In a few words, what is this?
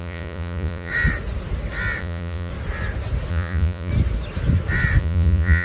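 crow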